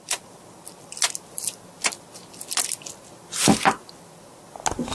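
A series of sharp clicks and taps from small hard objects being handled, about one a second, the loudest a quick pair a little past the middle.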